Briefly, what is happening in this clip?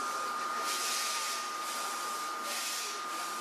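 Large stationary steam engine that drives the sawmill's ripsaw starting up: steam hissing with a steady high tone.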